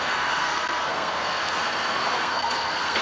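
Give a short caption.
Diesel locomotives running and moving slowly through a rail yard: a steady engine rumble.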